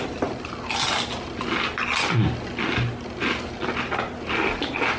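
Pringles potato crisps being crunched and chewed: a run of irregular crackles and snaps. About two seconds in there is one brief low 'mm' of a voice.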